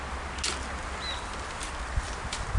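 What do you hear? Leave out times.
Hand pruning shears snipping apricot branches.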